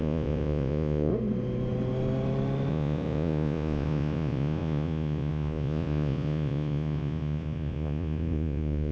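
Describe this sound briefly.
Kawasaki Z900's inline-four engine heard from the rider's seat while cruising. Its note holds steady with a few small jumps in revs.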